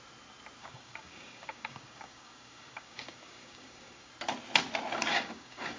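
VHS cassette pushed into the tape slot of a Magnavox MWR20V6 DVD/VHS combo deck and drawn in by the loading mechanism, a cluster of clicks and clatter about four and a half seconds in. Light scattered clicks come before it.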